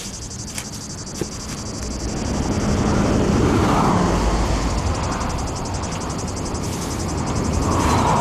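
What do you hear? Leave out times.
Traffic passing on a nearby road.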